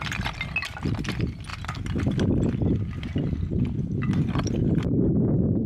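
Loose talus rocks clicking and clattering as a climber scrambles down through them, with the clatter stopping about five seconds in, over a steady low rumble.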